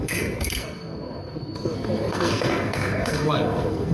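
Foil blades clinking twice, then the electric scoring box sounding a steady high tone for about a second as a hit registers. Several more sharp clicks follow.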